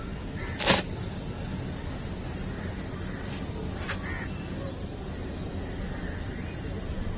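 Steady low background hum with a few faint, short bird calls, and a single sharp crack about half a second in, the loudest sound.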